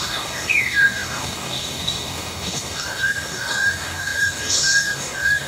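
Birds calling in forest: a few short falling whistles about a second in, then a long string of whistled notes held on one pitch from about three seconds in to near the end, with thin high notes over a low background rumble.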